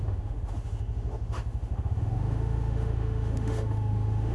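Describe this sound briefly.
Motorcycle engine running on the move, its pitch rising and falling again and again with the throttle, over a steady low rumble and a few sharp knocks.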